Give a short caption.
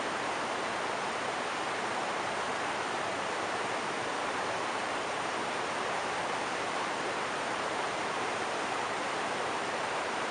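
River rapids rushing steadily over rocks, an even, unbroken roar of white water.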